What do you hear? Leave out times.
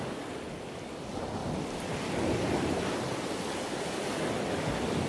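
A steady rushing noise like wind or surf.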